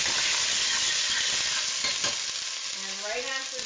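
Diced onions sizzling as they fry in hot olive oil in a stainless steel pot, stirred with a spoon that knocks against the pot a couple of times about two seconds in.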